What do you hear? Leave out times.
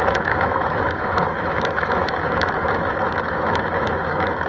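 Steady hum and rumble of a vehicle in motion, heard from on board.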